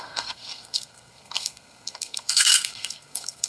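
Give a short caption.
Light clicks and small metallic rattles as stacked metal bracelets are handled and slid off a cone-shaped bracelet holder.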